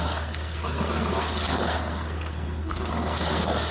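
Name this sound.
waves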